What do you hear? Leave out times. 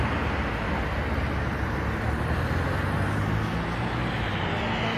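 City road traffic: cars running and passing in a steady stream of engine and tyre noise.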